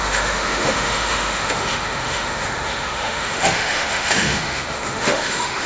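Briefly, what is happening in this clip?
Heavy diesel engines across several spliced clips. First, a big eight-wheeled tractor truck runs hard through sand. After a sudden cut, an engine works while the level sags.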